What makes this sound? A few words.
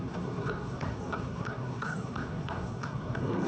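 cat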